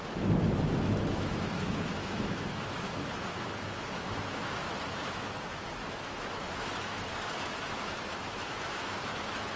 Daren St., Tamsui District - Thunderstorms
Heavy rain, Thunderstorms
Zoom H2n MS +XY
New Taipei City, Taiwan